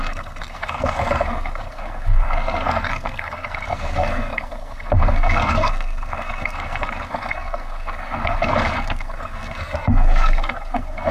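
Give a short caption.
Water trickling and splashing along a kayak hull as it is paddled, heard muffled through a GoPro's housing.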